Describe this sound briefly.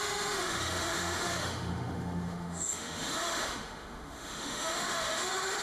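A DIY quadcopter's four small electric motors and propellers spin up with a whine that rises and falls in pitch, in several bursts with short pauses between them. The drone fails to lift off and tips over on the deck.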